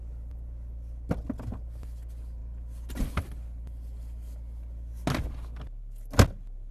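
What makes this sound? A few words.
car engine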